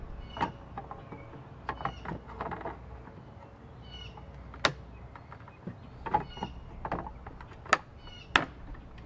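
Tongue-and-groove pliers gripping and prying press-fit connectors out of a circuit board: scattered sharp clicks and creaks of metal jaws on the connector and board. The loudest clicks come about halfway through and twice near the end.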